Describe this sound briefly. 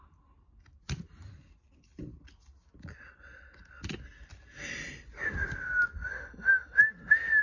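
A person whistling through pursed lips.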